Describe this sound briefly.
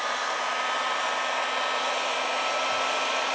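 Heat gun switched on with a few clicks, its fan spinning up with a rising whine that settles into a steady, loud blowing hiss.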